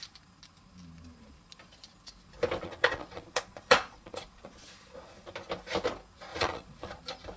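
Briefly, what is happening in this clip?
Hard plastic toy fire truck parts clicking, rattling and snapping together as they are fitted by hand, in three spells of handling with short pauses between.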